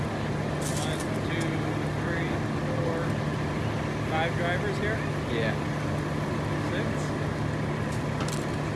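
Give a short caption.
A vehicle engine idling steadily, a constant low hum, with faint distant voices and a few sharp pops from a fully burning school bus.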